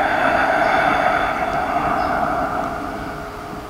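A long, slow exhale that starts just before and fades away over about three seconds.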